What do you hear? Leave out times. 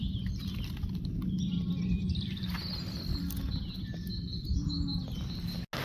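Outdoor ambience: a steady low rumble with a faint hum, and faint bird chirps now and then.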